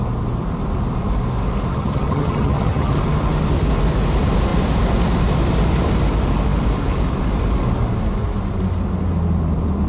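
Wind and tyre noise inside a 2021 Tesla Model S Plaid's cabin with the front windows open at track speed, a deep rumble under a rushing hiss. The hiss grows as the car accelerates and fades near the end as it brakes for a corner.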